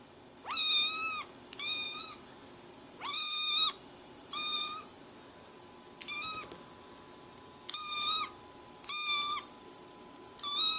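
A kitten meowing nine times in a row, short high meows at intervals of roughly one to two seconds, asking to be fed.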